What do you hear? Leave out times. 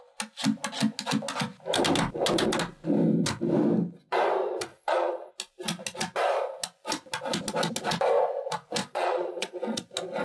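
A large sheet of small magnetic balls being handled and folded: rapid sharp clicks as the balls snap together and break apart, mixed with short gritty rattling stretches as they slide over one another.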